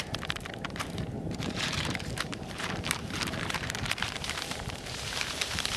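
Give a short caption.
Hands mixing dry groundbait, a steady crumbly, rain-like rustle of many fine crackles, over a low rumble of wind on the microphone.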